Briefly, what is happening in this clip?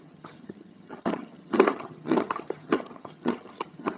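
A person biting and chewing dry pieces of white chalk.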